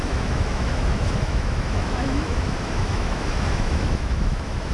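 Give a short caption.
Rushing whitewater of a rocky mountain river around an inflatable raft, a steady loud wash of water, with heavy wind rumble on the microphone.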